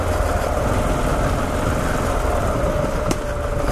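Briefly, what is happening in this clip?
2016 KTM 690 Enduro R's big single-cylinder four-stroke engine running steadily on the move, revs changing little, heard from the rider's helmet camera with wind rushing over the microphone.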